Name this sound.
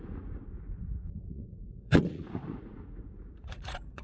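rifle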